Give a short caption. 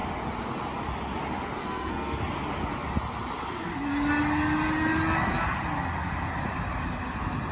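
Trains passing by rail lines. First a distant train rumble with wind and road traffic.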